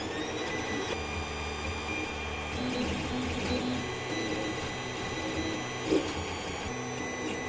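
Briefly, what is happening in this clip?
Creality CR10S 3D printer printing: its stepper motors whine in tones that shift between pitches and glide up and down as the print head moves, over a steady hiss.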